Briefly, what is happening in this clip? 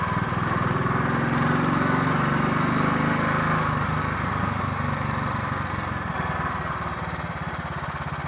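Royal Enfield 500 Electra X's single-cylinder four-stroke engine running on the road, its note rising and falling as the bike speeds up and slows.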